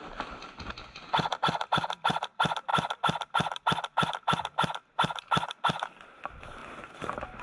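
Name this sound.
footsteps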